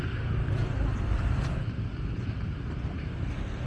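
Wind rumbling on the microphone over a steady outdoor background hiss.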